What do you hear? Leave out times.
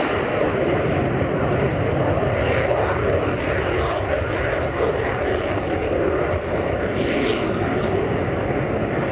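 F-35A Lightning II's single Pratt & Whitney F135 turbofan running at takeoff thrust as the jet lifts off and climbs away: a steady rush of jet noise.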